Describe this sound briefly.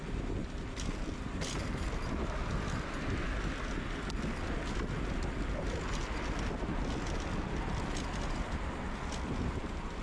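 Riding noise from a scooter moving through city streets: steady wind and road rumble with scattered clicks and rattles from bumps.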